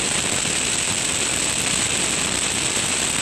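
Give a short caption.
Steady rush of airflow over a camera mounted outside a Tecnam P2002 Sierra's wing in level flight, blended with the drone of its engine and propeller, and a thin, high, steady whine above it all.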